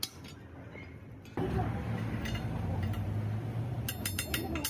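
A single sharp hammer blow on steel. About one and a half seconds in, a steady low hum sets in. From about four seconds in comes a quick run of sharp metallic clinks as a hand tool works at a pin between the rollers of a steel excavator track.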